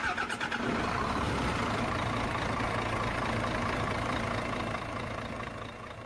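An engine starting: a quick run of rapid pulses as it catches, then a steady running sound that slowly fades out toward the end.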